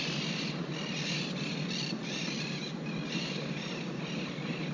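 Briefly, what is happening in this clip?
Monk parakeets calling at the nest: a run of short, separate calls.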